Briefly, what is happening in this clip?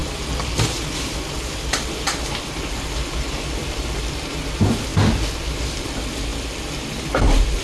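Scattered clinks and knocks of a metal spoon and jars against a stainless steel mixing bowl.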